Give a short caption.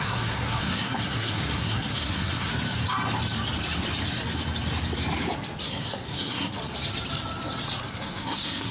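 Outdoor background of birds calling, with scattered short clicks of a spoon and the mouth sounds of someone eating.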